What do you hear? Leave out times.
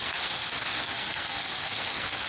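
Steady, even rush of running water, as of a small stream.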